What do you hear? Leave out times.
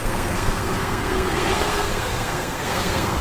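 DJI Mavic 2 quadcopter's propellers and motors buzzing as it hovers and manoeuvres.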